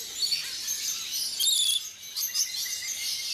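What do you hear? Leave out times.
A flock of lories and lorikeets calling: a continuous din of high-pitched screeches and chirps.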